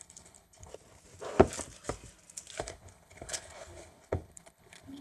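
Hands working a whole raw chicken in a plastic tub, stuffing lemongrass into its cavity: soft wet handling and rustling, with three sharp knocks, the loudest about one and a half seconds in.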